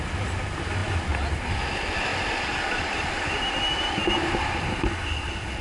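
Wind rushing over an action camera's microphone in paraglider flight: a steady rumbling noise. A brief high whistle and a couple of light knocks come about four to five seconds in.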